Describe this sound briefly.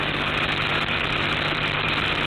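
A race boat's Chevy engine, heard from on board, running at a steady, unchanging pace with no revving. It is held back from full speed because of an oil pressure problem.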